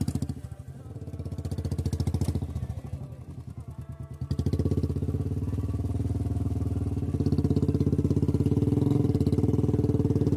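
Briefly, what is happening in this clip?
Royal Enfield Classic 350's single-cylinder engine running under load as the motorcycle is ridden slowly through deep mud, in a steady rapid beat of firing pulses.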